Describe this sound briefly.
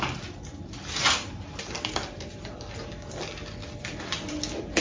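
Kitchen scissors cutting through the crust of a freshly baked, sesame-topped barbari loaf.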